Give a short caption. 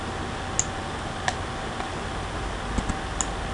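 Irregular, scattered clicks of a computer mouse and keyboard over a steady faint hiss from the recording.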